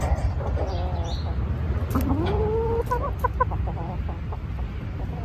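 Domestic hens clucking close by: a low, wavering murmur at first, then a rising drawn-out note about halfway through, followed at once by a quick run of short clucks. A low steady rumble sits underneath.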